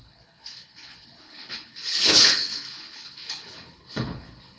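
Handling and movement noises from work at the base of a free-standing bath mixer: a short scraping rustle about two seconds in, a low thump a little after four seconds, and a few faint clicks.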